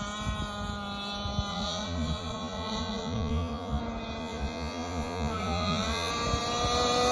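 Two-stroke gas engine of a 47-inch Skater RC catamaran running at speed on the water, a steady high-pitched engine note with wind buffeting the microphone. The pitch dips briefly about five and a half seconds in, then the engine grows louder toward the end as the boat comes closer.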